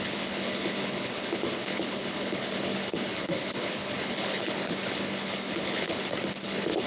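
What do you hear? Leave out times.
Soft rustling and scattered light ticks of macramé cord being pulled through and knotted by hand, over a faint steady hum.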